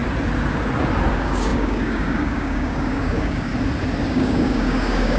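Steady road-traffic noise, a continuous low rumble of passing vehicles, with a thin high tone for about a second near the middle.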